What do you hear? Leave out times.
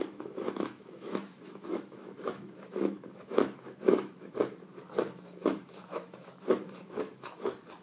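Chunks of hard, crunchy ice being bitten and chewed close to the microphone: a dense run of sharp crunches.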